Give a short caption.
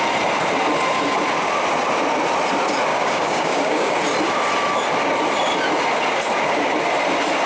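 Diesel locomotive horn sounding in several blasts as the train approaches.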